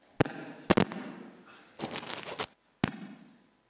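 Handheld microphone being handled as it is passed to an audience member: sharp knocks and bumps about half a second in, a double knock near one second, and another about three seconds in.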